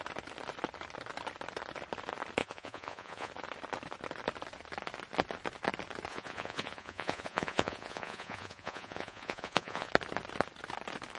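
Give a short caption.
Rain falling on a tent, heard from inside.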